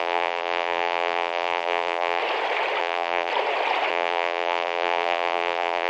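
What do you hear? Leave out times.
Small shallow stream flowing over stones: a steady, even rush and burble of running water.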